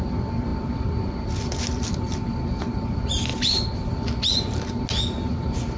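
A small bird chirping a few times, short high calls that sweep down in pitch, over a faint steady garden background, with one sharp click about four and a half seconds in.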